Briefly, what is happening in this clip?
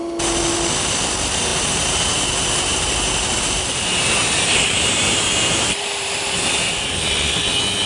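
An angle grinder with a 4-inch cutoff wheel cuts through the shaft of a NetGain Warp 11 electric motor while the shaft spins under 12-volt battery power: a steady, hissing grind with a constant hum underneath.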